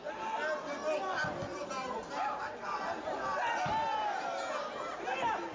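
Fight crowd and cornermen shouting and chattering in a large, echoing hall, many voices overlapping, with a couple of dull thumps about a second and a half and three and a half seconds in.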